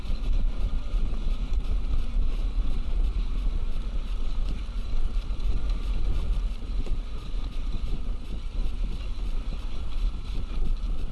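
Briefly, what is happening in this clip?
Wind rumbling on the microphone, with water sloshing around a kayak.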